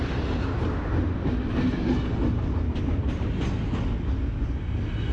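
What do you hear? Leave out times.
Freight train cars rolling past at close range: a steady, loud rolling noise of steel wheels on rail, with irregular clicks and clacks as the wheels cross rail joints.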